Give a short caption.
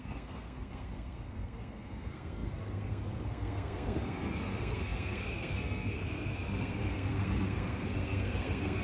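JR East E235 series 1000 electric multiple unit pulling into the station and slowing alongside the platform.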